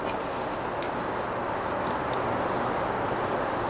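Steady outdoor background noise, a low even rush, with a faint small click about two seconds in.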